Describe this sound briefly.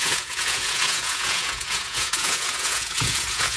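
Aluminium foil crinkling and crumpling as hands fold and crimp it into a packet around a pork chop.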